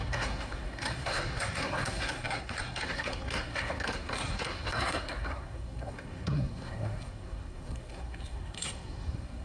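Rapid clicking and rattling of air-line fittings and parts being handled, with one sharp thump about six and a half seconds in and a few more clicks near the end.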